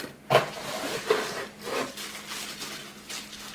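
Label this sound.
packaging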